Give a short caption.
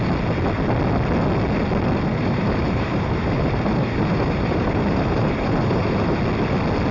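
Loud, steady rush of wind and riding noise from a motorcycle moving at a constant speed, with wind buffeting the microphone.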